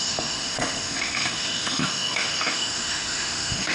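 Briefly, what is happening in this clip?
Steady high insect chirring.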